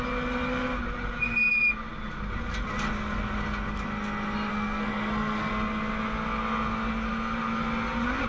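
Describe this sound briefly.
Rally car engine heard from inside the cabin, running hard at high revs and held fairly steady.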